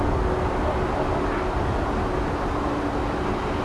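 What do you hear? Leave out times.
Distant roar of a Boeing 787-9's Rolls-Royce Trent 1000 engines at takeoff thrust as the jet lifts off and climbs away.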